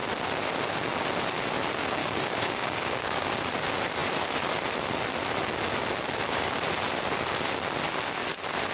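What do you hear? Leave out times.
Heavy downpour of rain falling steadily, spattering on the ground and the tent fabric.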